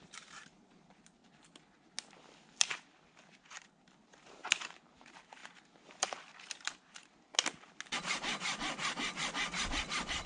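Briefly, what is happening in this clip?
A hand saw cutting through a wooden branch in two runs of quick back-and-forth strokes, with a few loud sharp cracks of wood between and after them. Scattered small snaps and knocks come before the sawing.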